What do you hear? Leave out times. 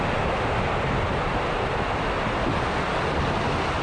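Water rushing and a raft sliding fast down an enclosed ProSlide Mammoth water-slide tube: a loud, steady rush that goes on without a break.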